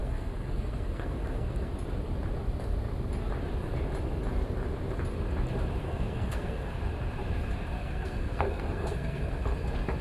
大安站, 信義路四段, Taipei City - walking into the MRT station
Away from the main road, into the MRT station